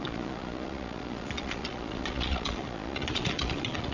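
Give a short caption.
Typing on a computer keyboard.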